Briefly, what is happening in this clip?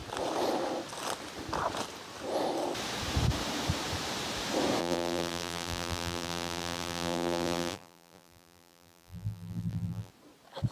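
Footsteps on a forest floor: twigs and dry leaf litter crunching and snapping underfoot in irregular steps.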